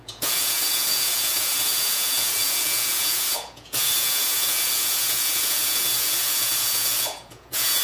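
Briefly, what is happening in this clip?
Pneumatic tool on a compressed-air line working bolts on a manual transmission case.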